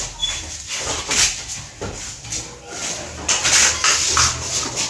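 Irregular scuffing footsteps and rustling from a handheld phone being carried: a handful of short, hissy scrapes spaced about a second apart, loudest a little before the end.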